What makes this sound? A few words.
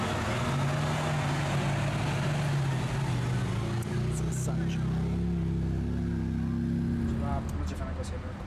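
sports car engine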